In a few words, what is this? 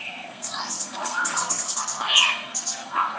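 bird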